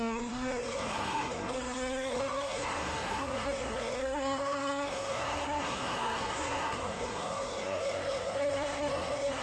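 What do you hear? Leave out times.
Abarth 2000 Sport Prototipo's four-cylinder racing engine heard from the open cockpit at full hillclimb pace.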